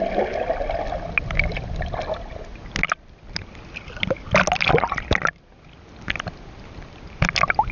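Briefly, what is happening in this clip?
Underwater sound picked up by a camera in a waterproof housing: a steady muffled hum with faint scattered clicking.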